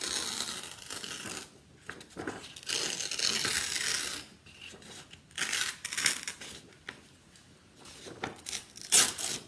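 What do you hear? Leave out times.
A sheet of construction paper torn by hand in a series of rips.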